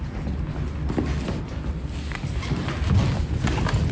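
Footsteps of shoes on a hard stone-tiled floor, a few uneven steps, over a steady low hum. A louder low thump comes about three seconds in.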